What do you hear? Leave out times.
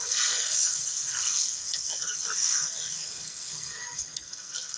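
Soaked split lentils sizzling in hot oil in a clay kadhai while a spoon stirs them, scraping against the pot in irregular strokes.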